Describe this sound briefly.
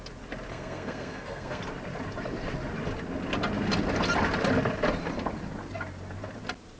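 Off-road 4x4's engine running at low speed, heard from inside the cab, with branches and brush scraping and snapping against the body and windshield.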